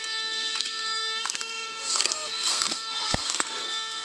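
Spectators' horns holding steady notes, with the hiss of slalom skis scraping over hard snow and sharp clacks as the skier knocks the gate poles aside.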